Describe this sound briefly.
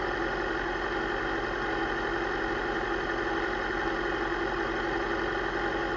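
Suzuki GSX-R600 K7's inline-four engine idling steadily.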